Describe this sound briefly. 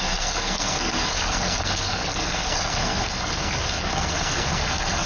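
Slices of alu vadi (colocasia-leaf rolls) deep-frying in hot oil in a kadhai: a steady bubbling sizzle with a few sharp crackles now and then.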